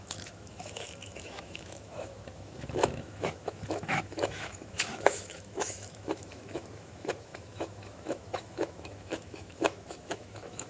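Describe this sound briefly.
Close-up mouth sounds of a person chewing rice and chicken liver and gizzard curry eaten by hand, with many irregular sharp clicks.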